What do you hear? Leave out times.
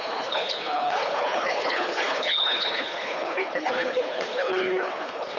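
Indoor basketball game: a basketball bouncing on a hardwood court amid the voices of players and spectators, echoing in a large hall, with many short sharp knocks throughout.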